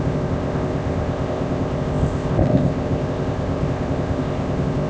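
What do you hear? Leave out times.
Road noise of a car driving at highway speed, heard from inside the cabin.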